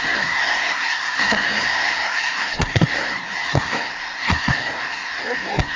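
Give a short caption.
A large flock of snow geese calling overhead, a dense, steady chorus of honks.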